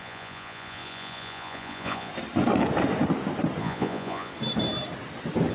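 Steady heavy rain, then about two and a half seconds in a sudden loud rumble of thunder that rolls on in waves.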